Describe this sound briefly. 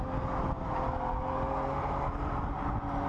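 BMW E36 M3's straight-six engine held at high revs while drifting, heard from inside the cabin.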